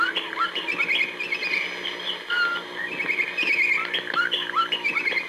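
Radio RSA's interval signal received on shortwave: a looped recording of bokmakierie bird calls, with chattering chirps, short rising whistles and a brief steady whistle, repeating about every four seconds.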